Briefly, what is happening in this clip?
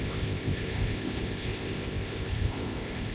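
Karakoram Express passenger train running on the rails, a steady rumble of wheels and track.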